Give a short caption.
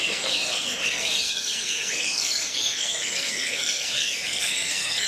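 Caged orange-headed thrush (anis merah) singing a loud, continuous run of rapid, varied high-pitched phrases.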